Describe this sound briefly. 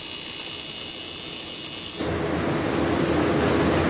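AC TIG welding arc buzzing steadily on an aluminum Harley-Davidson panhead cylinder head.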